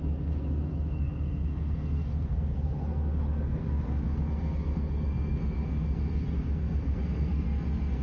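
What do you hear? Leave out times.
A Jeep's engine and tyres running at speed, heard inside the cabin as a steady low rumble.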